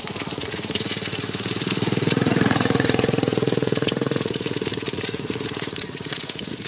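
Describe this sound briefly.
Street-stall background of constant crackling noise.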